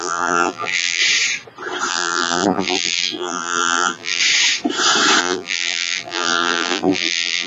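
A person inflating a large elephant figure balloon by mouth. Quick, even breathing: sharp breaths in alternate with puffs of air blown into the balloon's neck, over and over.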